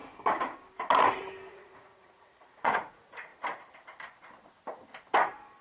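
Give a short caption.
Thin sheet-metal tank shroud of a patio heater being handled: a string of knocks and clanks.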